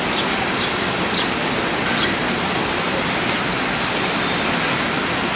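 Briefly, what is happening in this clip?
Empty coal hopper cars of a freight train rolling past: a steady rumble of steel wheels on rail, with a few faint, short high-pitched squeaks scattered through it.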